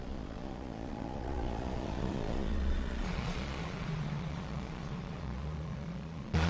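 A motor vehicle engine running in the background, a steady low hum that swells a little toward the middle. About a second before the end the sound jumps suddenly louder and harsher.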